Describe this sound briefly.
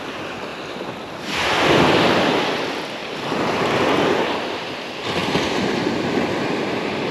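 Small waves breaking on a sandy beach, with wind buffeting the microphone.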